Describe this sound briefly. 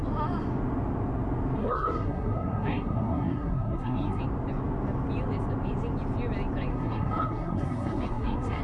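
Aston Martin DB11's 4.0-litre twin-turbo V8 heard from inside the cabin, running steadily at cruise.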